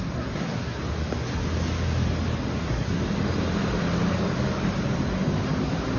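Street traffic: a vehicle engine hums louder through the middle and eases near the end, over a steady hiss.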